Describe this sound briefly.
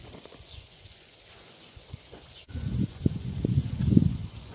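Scattered knocks, clicks and rattles of a wooden hide box being handled and pulled out of a wire-mesh cage, over an irregular low rumble.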